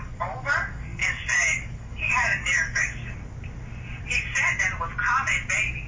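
A woman's voice speaking in short phrases over a low steady hum.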